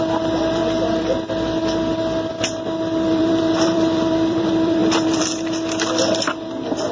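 Steady electrical hum of commercial kitchen equipment, with a few sharp clicks and knocks from hands working fried chicken on a plastic cutting board, most of them a little past halfway.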